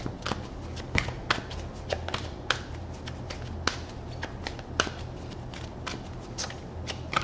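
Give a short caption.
A deck of tarot cards being shuffled by hand.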